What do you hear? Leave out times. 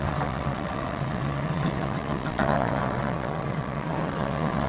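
Tractor diesel engine pulling a loaded dump trailer.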